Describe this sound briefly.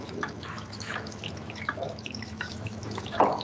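Sea bass fillet sizzling in oil in a nonstick frying pan, with a metal fork and spoon clicking and scraping against the pan as it is turned and basted.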